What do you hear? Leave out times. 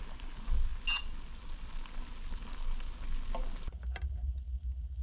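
Fat and juices sizzling and crackling around a freshly roasted whole chicken in a pulled-out air fryer basket.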